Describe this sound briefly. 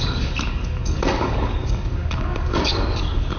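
Tennis ball being hit back and forth with racquets and bouncing on an indoor hard court during a rally: a series of sharp pops.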